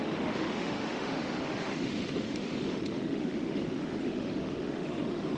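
Ocean surf breaking and washing up over the sand: a steady rushing noise of waves in the shore break.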